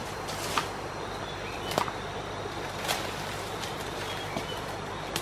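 Footsteps crunching on dry leaf litter and twigs on a forest floor: a handful of irregular, sharp crackles over a steady background hiss.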